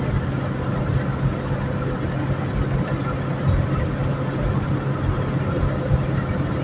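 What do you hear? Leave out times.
Car being driven at highway speed, heard inside the cabin: a steady low engine and drivetrain hum under constant tyre and road noise.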